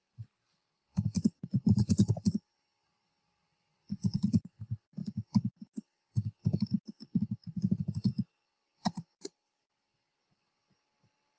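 Computer keyboard typing in several short bursts of rapid keystrokes, ending with two separate clicks.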